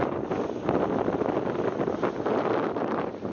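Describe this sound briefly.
Speedboat running fast on its 30 hp outboard motor: a steady engine hum under the rush of water and wind on the microphone.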